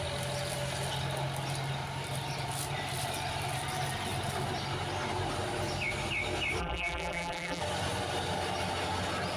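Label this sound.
outdoor ambience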